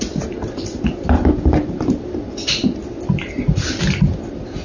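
Small puppy playing with a rubber ball on a tile floor: scattered light knocks, scuffles and clicks of paws and ball, loudest in a cluster of thumps about one and a half seconds in, with mouthing sounds as it grabs the ball.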